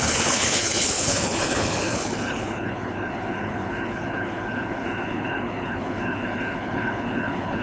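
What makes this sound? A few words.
freight train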